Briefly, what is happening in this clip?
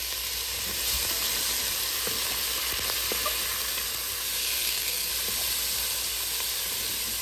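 Chopped sweet onion and diced bacon sizzling steadily in hot fat in a pot as the onion starts to sauté, stirred with a silicone spatula that gives a few faint scrapes and taps.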